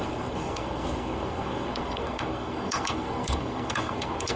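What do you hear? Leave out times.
Scattered small, irregular clicks and taps of metal and plastic as the rotary dial and chassis of a Western Electric desk telephone are handled and worked at.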